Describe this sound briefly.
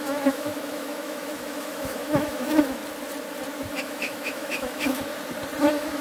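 Honey bees buzzing in a steady drone around open wooden hives, with scattered light knocks and clicks.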